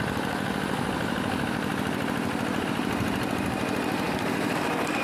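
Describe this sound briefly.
A small engine runs steadily in the background, most likely the single-cylinder engine of a two-wheel hand tractor harrowing a flooded rice paddy.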